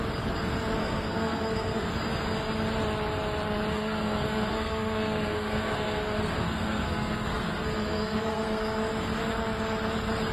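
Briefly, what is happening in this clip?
Hubsan X4 Pro quadcopter's motors and propellers running steadily in flight, heard through its onboard camera, with wind rushing over the microphone.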